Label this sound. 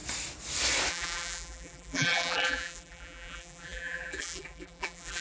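oil can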